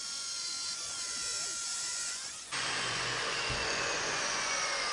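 Porter-Cable PCE700 14-inch abrasive chop saw grinding through steel angle iron, then, from about two and a half seconds in, the motor spinning down after the cut with a slowly falling whine. A dull knock about three and a half seconds in.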